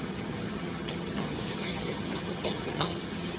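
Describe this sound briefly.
Stir-frying in a wok: a metal ladle scrapes and clanks against the steel wok again and again as food is tossed over high heat.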